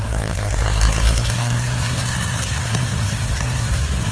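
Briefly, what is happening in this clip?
Spitfire FR XIV's Rolls-Royce Griffon V12 engine running at taxi power, with a five-bladed propeller.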